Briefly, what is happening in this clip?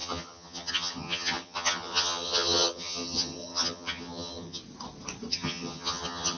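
People eating rice and dal by hand from steel plates: a steady stream of short, wet clicks from fingers mixing the rice and from chewing, with the odd knock of a steel bowl.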